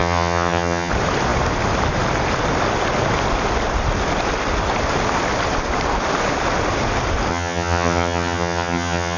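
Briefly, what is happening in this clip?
Whitewater river rapids rushing steadily at high water, a fast current too strong to wade, with wind buffeting the microphone.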